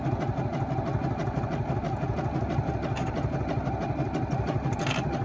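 Juki HZL-G220 computerised sewing machine stitching a 7 mm zigzag at a steady speed, run from its start/stop button rather than a foot control: an even, rapid run of needle strokes. A brief scratchy sound comes in about four and a half seconds in.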